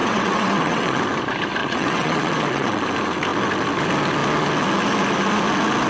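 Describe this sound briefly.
RC buggy's onboard Sense Hobby ESS-One engine-sound simulator playing a V8 note whose pitch rises and falls several times with the throttle. Under it run a steady whine from the electric drivetrain and tyre noise on asphalt, heard from on board the car.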